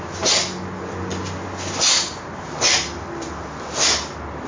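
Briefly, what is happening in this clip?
Five short, sharp swishes from a taekwondo practitioner's dobok and body, one with each block and punch of the To-San pattern.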